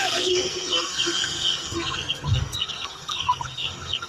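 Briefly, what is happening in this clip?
Chickens: roosters crowing several times at intervals, with hens clucking, over faint high bird chirps and a couple of short knocks.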